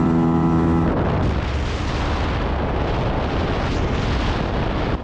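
A motorcycle engine holds a steady high note at speed. About a second in, it gives way to a loud, even rush of wind buffeting the microphone on a fast-moving motorcycle, with the engine buried under it.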